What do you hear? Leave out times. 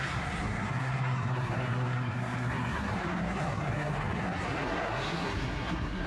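Airbus A320 jet engines whining and rumbling on approach and touchdown.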